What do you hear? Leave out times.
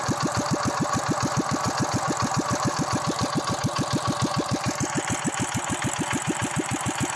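Honda single-cylinder air-cooled small engine running steadily at idle, an even, rapid pulsing beat.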